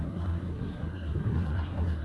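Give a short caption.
A passenger train running steadily, heard from inside the carriage as a constant low rumble.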